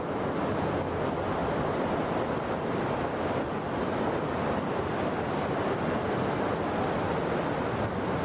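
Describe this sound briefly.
Fast mountain torrent rushing over rocks: a loud, steady, unbroken rush of water.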